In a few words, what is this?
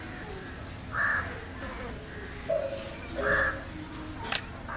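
animal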